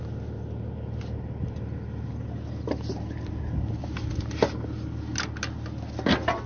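Ford 9N tractor's four-cylinder flathead engine idling steadily, with sharp clicks and rattles of the controls being handled, more of them in the second half.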